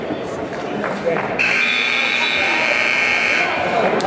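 Gym scoreboard buzzer sounding one steady, loud blast of about two seconds, starting about one and a half seconds in and cutting off abruptly. Crowd voices are heard under it and before it.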